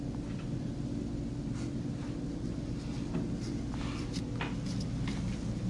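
Steady low mechanical hum of room equipment, such as ventilation, with a few faint clicks and knocks.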